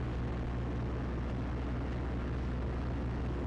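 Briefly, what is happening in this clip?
Compact tractor's engine running steadily under load while mowing grass: a loud, constant drone with no change in pace.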